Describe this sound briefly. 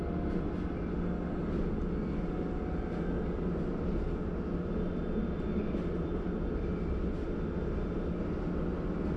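City bus heard from inside, driving.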